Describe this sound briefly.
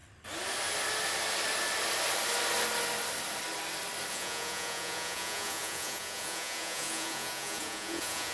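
Corded electric drill driving a nibbler attachment that punches its way through a thin metal sheet: the motor whines steadily under the dense cutting noise.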